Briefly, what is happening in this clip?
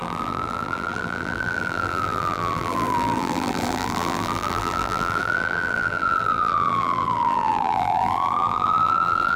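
Emergency-vehicle siren on a slow wail.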